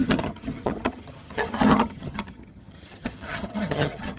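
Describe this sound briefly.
Wooden beehive boxes being handled.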